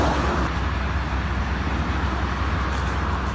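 Steady rumble and hiss of road traffic, even in level with no distinct events.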